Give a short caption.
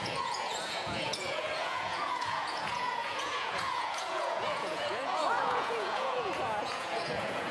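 Spectators chattering in a large, echoing gymnasium during a basketball game, with a basketball bouncing on the hardwood court.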